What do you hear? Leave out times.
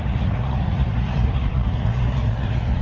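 John Deere tractor's six-cylinder diesel engine working hard under load while pulling a plough at speed.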